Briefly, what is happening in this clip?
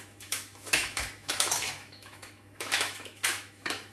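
A spoon clinking and tapping against a Thermomix's stainless-steel mixing bowl as baking soda is added.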